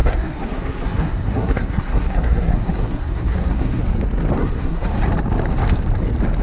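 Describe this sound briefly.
Wind buffeting a helmet-mounted GoPro and knobby tyres rolling over a dirt trail as a downhill mountain bike descends, with a stream of small knocks and rattles from the bike over rough ground.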